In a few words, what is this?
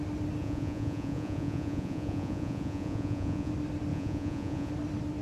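background noise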